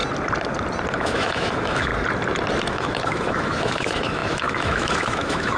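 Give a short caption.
Water splashing and sloshing as a caught asp is held in the river shallows by hand and let go, with irregular splashes and handling knocks over a steady rushing background.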